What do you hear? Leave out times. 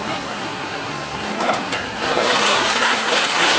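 Bandit wood chipper and excavator engines running steadily.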